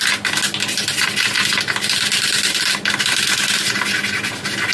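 Rapid back-and-forth scrubbing strokes scratching over the inside of a tackle box's compartments and dividers, cleaning out rust stains with degreaser.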